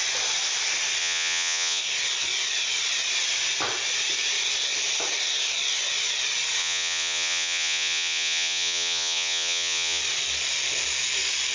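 Toy remote-control helicopter's small electric motors and rotors whirring steadily with a high-pitched, hiss-like sound. Two faint clicks come about three and a half and five and a half seconds in.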